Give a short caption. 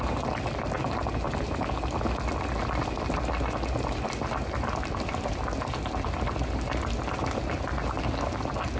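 Food boiling in a cooking pot, a steady bubbling with many small pops. The food is now cooked through.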